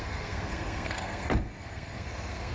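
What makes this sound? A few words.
car door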